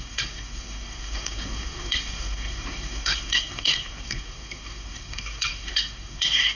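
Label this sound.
cutlery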